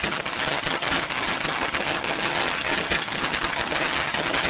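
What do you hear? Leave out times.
Firecrackers and ground fireworks going off in a dense, rapid crackle of pops.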